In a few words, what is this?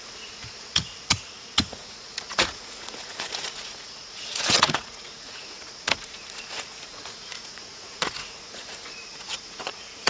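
insects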